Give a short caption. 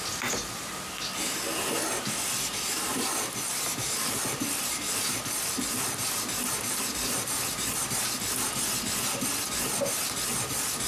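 Steel cutter of a Stanley 71 router plane being honed by hand on a sharpening stone: a steady gritty scraping of steel rubbed back and forth across the stone.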